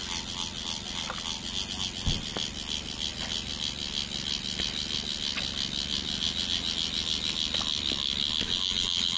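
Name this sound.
animal chorus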